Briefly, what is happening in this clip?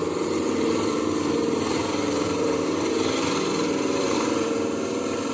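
Wood lathe running while a hand-held turning tool cuts a spinning wooden blank.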